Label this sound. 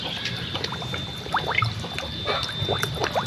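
water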